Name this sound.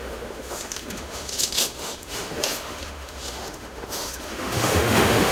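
waves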